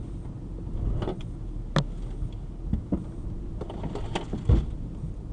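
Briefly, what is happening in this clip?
Toyota FJ Cruiser creeping over rocky ground, heard from inside the cabin: a low, steady engine hum with scattered clicks and knocks from the truck's body and the stones under its tyres.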